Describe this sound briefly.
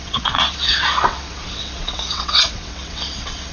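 A large glossy page of a heavy coffee-table book being turned by hand.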